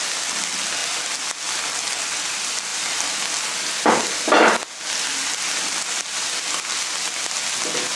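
Ground beef with cream and spices sizzling steadily in a frying pan. About four seconds in come two short knocks as a plate is set down on the table.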